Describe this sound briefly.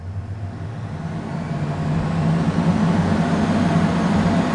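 Wind tunnel fan run up to full power.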